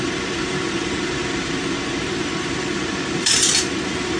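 Steady low mechanical hum, like a kitchen fan, with one short sharp clink about three and a half seconds in.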